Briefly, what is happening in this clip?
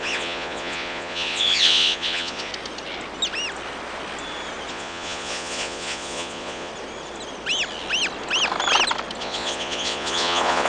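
Arctic terns calling over their nesting colony, many short overlapping calls that rise and fall in pitch: the terns defending their territory.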